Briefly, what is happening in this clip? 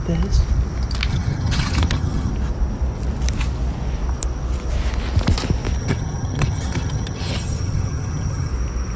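Cardboard boxes and trash shifting and knocking as someone climbs around inside a roll-off dumpster.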